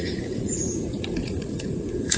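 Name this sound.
fishing reel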